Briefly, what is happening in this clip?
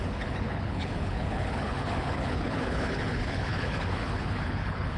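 Street traffic noise.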